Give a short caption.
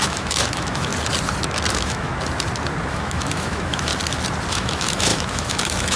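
Brown kraft paper bag crinkling and rustling as it is handled and opened by hand, in quick, irregular crackles.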